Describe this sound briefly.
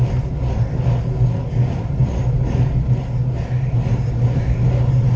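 Steady wind noise on a bicycle-mounted camera's microphone, with tyre rumble on asphalt, as a road bike is ridden at racing speed.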